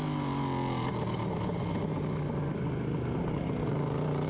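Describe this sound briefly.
Racing lawnmower engine running hard under race throttle, heard up close from on board.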